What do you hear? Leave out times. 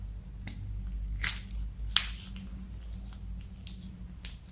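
Plastic piping bag crinkling as it is squeezed and glue squelches out into the dish: scattered soft crackles and clicks.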